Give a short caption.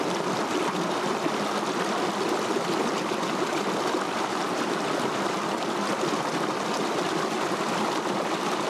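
Rocky mountain stream rushing over boulders in small cascades: a steady, unchanging rush of water.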